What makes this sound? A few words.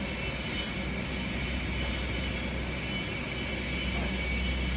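slag chipping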